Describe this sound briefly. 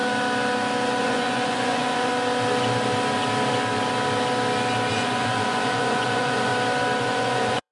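CNC router spindle running steadily with a constant whine as a fine tapered carving bit cuts into a wooden blank.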